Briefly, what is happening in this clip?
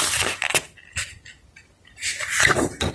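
Photobook pages being turned one after another, each turn a short papery swish, about eight in a row with brief pauses between.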